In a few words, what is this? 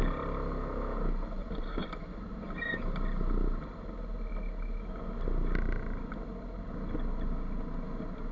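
scooter engine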